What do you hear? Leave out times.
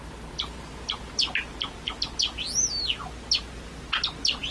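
Java sparrow singing. It starts with a fast run of clicking notes.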